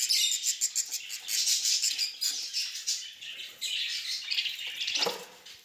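Budgerigar nestlings in an opened nest box giving high, raspy cheeping calls as they are handled. There is a single knock about five seconds in.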